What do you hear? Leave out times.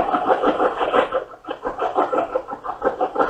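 Handheld spirit box (ghost box) radio scanner sweeping through stations.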